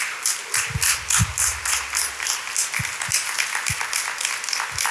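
Audience applauding, with a few low thumps from a handheld microphone being handled and set down.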